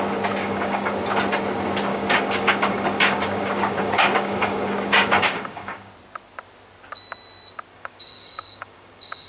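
Hotpoint Aquarius+ TVF760 vented tumble dryer at the end of its cycle: the drum turns with a steady hum and clicks and knocks from the load, then stops about five and a half seconds in. Three high beeps follow, the last one longer, signalling that the program has finished.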